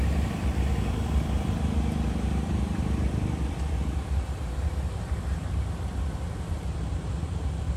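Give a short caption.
A large truck engine running, low and steady.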